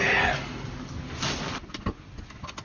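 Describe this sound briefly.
A few faint clicks and a short scrape from an old-work electrical box being tightened into a drywall hole, its clamping tabs turned to grip behind the wall.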